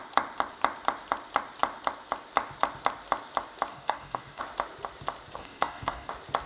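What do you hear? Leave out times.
Spring onions being sliced with a large kitchen knife on a wooden cutting board.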